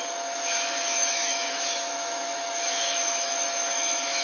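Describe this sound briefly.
A few knocks from plywood sheets being handled.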